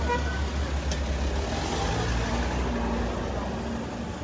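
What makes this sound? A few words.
car engine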